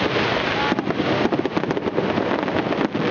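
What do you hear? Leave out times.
Professional aerial fireworks display: many shells bursting in rapid succession with dense crackling, a continuous loud volley with no pause.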